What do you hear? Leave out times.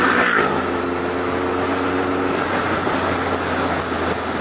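BMW motorcycle engine under way with a steady wind rush.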